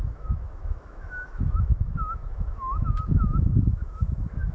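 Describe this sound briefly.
Wind gusting on the microphone on an open boat deck.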